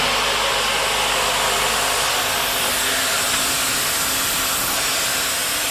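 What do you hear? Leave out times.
Steady machine noise: a continuous hiss over a constant low hum, typical of automated industrial machinery running.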